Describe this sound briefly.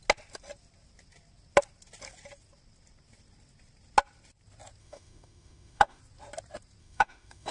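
Large knife chopping into a whole raw chicken on a wooden board.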